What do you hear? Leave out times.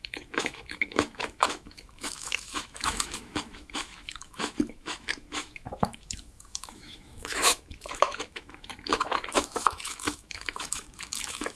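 Close-miked eating sounds: mouthfuls of soft layered cream cake chewed with wet mouth clicks and smacks, mixed with the taps and scrapes of a spoon and fingers on a clear plastic cake box.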